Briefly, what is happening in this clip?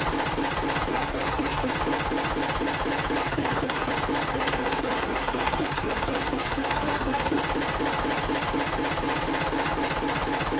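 Narrowboat's vintage-style inboard engine idling steadily, with an even, rapid beat that does not change.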